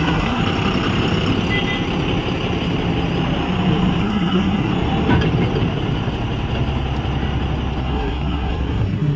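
A diesel bus engine running steadily close by, amid the general noise of other vehicles.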